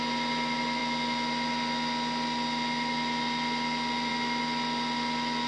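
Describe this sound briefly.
Hitachi DK522C-10 SCSI hard drive spinning with a steady whine.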